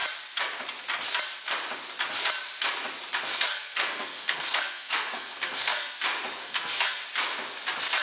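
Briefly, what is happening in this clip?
YCH-6000B double-station card hot stamping machine running.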